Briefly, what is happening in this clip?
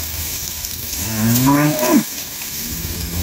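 Holstein-Friesian dairy heifers in a herd mooing.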